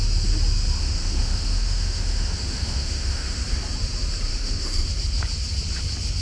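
Cicadas buzzing in a steady, unbroken chorus over a low rumble of wind on the microphone.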